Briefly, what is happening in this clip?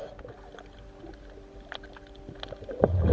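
Scuba diver breathing underwater through a regulator.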